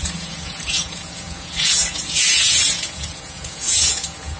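Spatula stirring thin vegetable soup in a pan: three short, hissy, watery swishes, the longest and loudest about halfway through.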